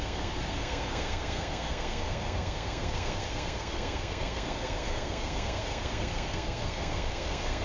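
Heavy rain pelting the roof and windscreen of a Citroën Jumper van driving on a motorway, a dense steady hiss over the low rumble of tyres and engine inside the cab.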